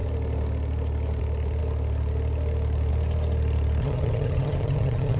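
Massey Ferguson 240 tractor's three-cylinder diesel engine running steadily under load as it pulls a 12-row zero-till seed drill, growing slightly louder toward the end.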